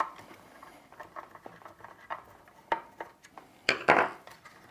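Screwdriver turning screws out of an aluminium blind head rail: scattered light metallic clicks and clinks, with a few sharper ones about three and four seconds in.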